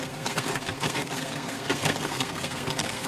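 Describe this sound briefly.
Rain beating on window glass: a dense, steady patter of many small drop ticks on the pane, with a steady hum beneath it.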